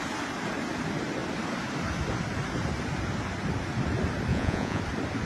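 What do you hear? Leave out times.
Tsunami surge flowing inland over flooded ground.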